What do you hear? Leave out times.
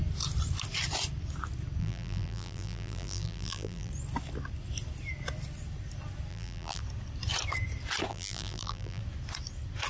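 Macaques chewing and biting into soft mango close to the microphone.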